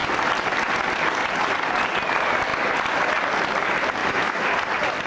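Theatre audience applauding steadily at the close of an act, the sound cutting off sharply near the end.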